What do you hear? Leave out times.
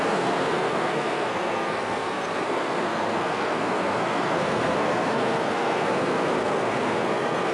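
Ocean surf breaking and washing up a flat sandy beach.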